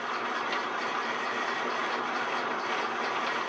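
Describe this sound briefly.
1967 South Bend 13-inch lathe running at slow speed under power feed while threading a screw at 10 threads per inch, with a steady, dense mechanical clatter throughout.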